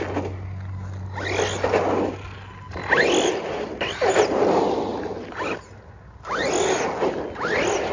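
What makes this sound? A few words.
RC truck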